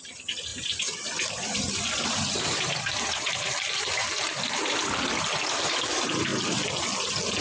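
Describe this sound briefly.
Banana fritters (pisang goreng) frying in hot oil in a pan.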